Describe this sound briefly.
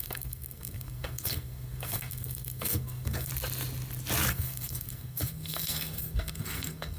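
Thick slime being stretched and kneaded by hand, giving soft, irregular crackling and tearing sounds, with one sharper click late on.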